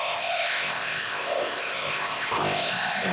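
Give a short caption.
WAHL corded electric pet clipper running with a steady buzz as it shears a small dog's long white coat.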